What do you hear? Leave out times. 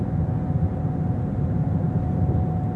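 A ship's engine drones steadily under wind buffeting the microphone, with a thin steady whine held over the rumble.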